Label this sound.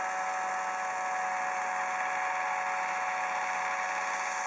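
electric fan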